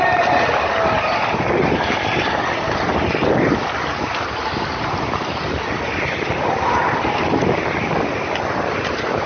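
Wind buffeting a phone microphone over steady outdoor background noise, with a brief pitched sound at the very start.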